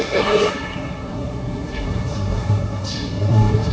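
A horn sounds once, a steady pitched toot lasting just under a second, over a continuous low background rumble.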